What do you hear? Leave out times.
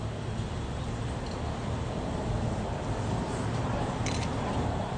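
Diesel engine of a DSA-class shunting locomotive running with a steady low drone as it moves slowly up the track to couple onto its train.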